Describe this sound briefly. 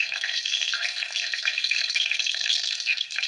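Mustard and cumin seeds sizzling and crackling in hot oil, a dense run of small pops throughout: the first tempering (tadka) step of dal fry, oil hot enough to make the seeds spit.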